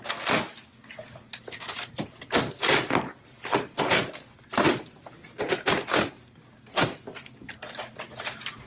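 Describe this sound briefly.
Packaging being handled as a mini fridge is worked up out of its cardboard box: a string of short, irregular crinkles, scrapes and knocks from the plastic wrap and cardboard.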